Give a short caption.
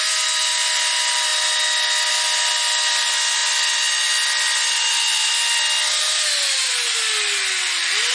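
Handheld electric mini saw cutting lengthwise along a laminate parquet plank to trim off its tongue, the motor running at a steady whine over the cutting noise.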